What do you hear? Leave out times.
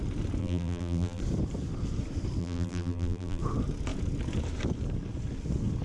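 Wind buffeting the microphone as a single-speed mountain bike rolls fast down rocky dirt singletrack, with frequent short clicks and rattles from the bike jolting over rocks and roots.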